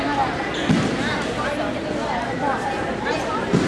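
Indistinct talking from people in a large hall, with two dull thuds, one about a second in and one near the end.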